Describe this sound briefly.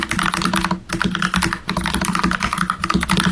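Typing on a stock NuPhy Halo 96 mechanical keyboard with Milky Gateron Yellow linear switches, lubed with Krytox 205g0 and fitted with switch films.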